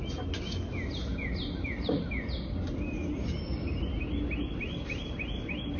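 A bird chirping over and over in quick runs of short falling chirps, with one sharp knock about one and a half seconds in.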